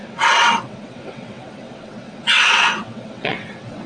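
A woman's two sharp, breathy exhalations about two seconds apart, with a short fainter breath just after the second, as she breathes hard through an exercise set.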